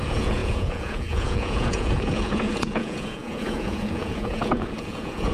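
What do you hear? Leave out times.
Wind rushing over the microphone and tyres rolling over a dirt trail as a mountain bike rides downhill, with the bike rattling and knocking over bumps throughout.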